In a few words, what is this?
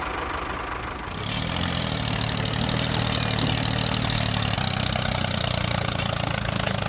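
tractor engine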